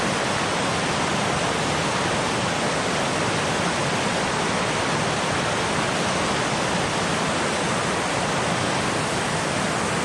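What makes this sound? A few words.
weir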